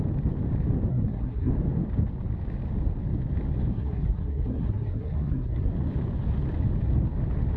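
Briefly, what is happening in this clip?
Wind buffeting the microphone of a mountain bike's on-board camera as the bike rolls along a dirt trail, a steady low rumble with trail and tyre noise mixed in.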